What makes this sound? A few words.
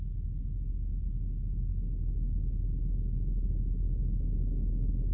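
volcano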